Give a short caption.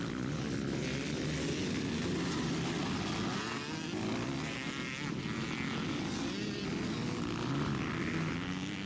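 Motocross bikes racing on a dirt track, their engines revving up and down without a break as riders accelerate, shift and pass.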